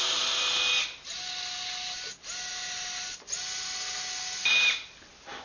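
Cordless drill boring holes into a cherry board with a depth-stopped bit, in four short runs. The motor whine cuts out about half a second in, then spins up and stops three more times, the last run ending about four and a half seconds in.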